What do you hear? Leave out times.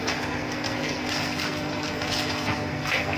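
Water splashing in a fish tank as arowanas strike at live goldfish on the surface.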